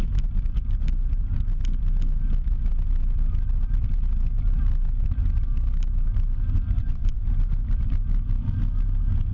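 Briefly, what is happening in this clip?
Steady low rumble of a vehicle moving along a road, with wind on the microphone and many small ticks and knocks throughout.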